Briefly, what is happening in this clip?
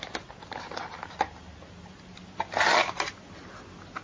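Cardboard and paper packaging of a Bluetooth earbuds box being handled: a paper sleeve scraped off and the inner box slid out, with rustling, scratching and light clicks.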